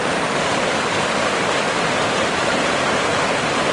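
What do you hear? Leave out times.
Fast-flowing stream, running swift after rain, rushing and splashing over granite boulders in whitewater: a loud, steady rush of water.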